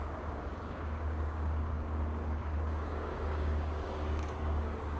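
Soviet LV-class 2-10-2 freight steam locomotive approaching from a distance under steam, under a steady, loud low rumble.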